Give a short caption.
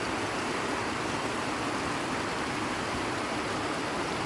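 Heavy, steady tropical downpour pouring onto trees and foliage: the torrential rain of a red rainfall warning.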